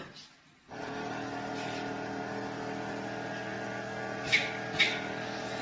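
Steady machine hum of the robot's motors, several fixed tones together, switching on suddenly about half a second in. Two short sharp clicks come near the end.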